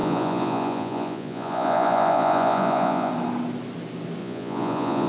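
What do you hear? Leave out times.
Slow, audible ujjayi yoga breathing.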